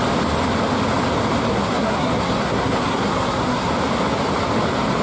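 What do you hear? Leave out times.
Ocean surf breaking along the beach: a steady, unbroken rushing wash of waves.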